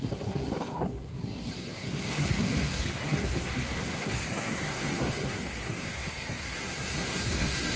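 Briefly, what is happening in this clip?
Steady loud rush of wind and ride machinery heard from a gondola of a Wieser Hurrican plane ride as it circles on its arm. The rushing swells and eases in waves.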